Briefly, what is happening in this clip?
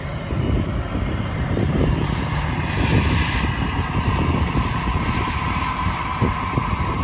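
Jet engines of a StarFlyer Airbus A320 taxiing at low power.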